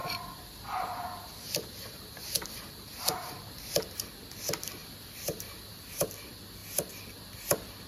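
Kitchen knife cutting a carrot into sticks on a wooden chopping board: faint handling and rustling at first, then a steady series of sharp knocks on the board, about one every three-quarters of a second.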